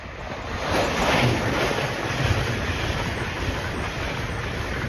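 Hitachi Azuma high-speed train passing along the track: a steady rush of wheel and air noise, loudest about a second in, with wind buffeting the microphone.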